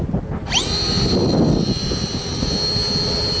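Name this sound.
model airplane motor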